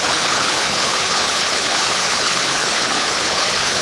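Steady, even rushing noise with a faint low hum underneath and no distinct events.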